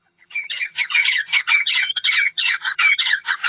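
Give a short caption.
Grey francolin calling.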